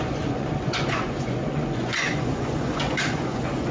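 A spatula stirring a thin liquid mixture in a stainless steel saucepan: a few soft scrapes and taps against the pan, the loudest a single knock about two seconds in, over a faint steady hum.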